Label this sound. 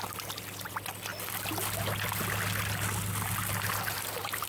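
water splashing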